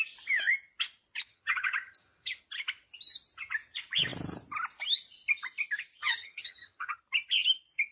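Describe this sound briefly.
Stripe-throated bulbuls calling back and forth in a dense stream of quick chirps and short whistled notes.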